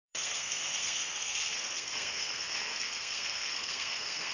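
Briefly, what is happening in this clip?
Power looms weaving sari fabric, a loud, fast, rhythmic mechanical clatter.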